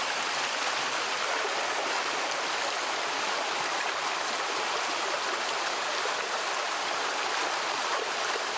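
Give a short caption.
Shallow stream running over rocks in small cascades, a steady, unbroken rush of water.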